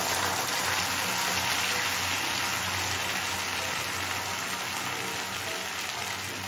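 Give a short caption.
Wet cashew and melon-seed paste sizzling in hot mustard oil in a frying pan, a loud steady hiss that slowly dies down.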